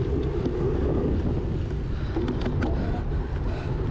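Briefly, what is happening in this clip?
Strong wind rumbling on the microphone, with scattered sharp clicks and rattles from the cyclocross bike running over a dry course.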